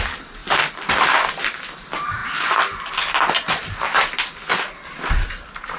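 Irregular footsteps on a dirt and gravel floor, with rustling and knocking from handling a garden hose and small fittings; a dull thump near the start and another near the end.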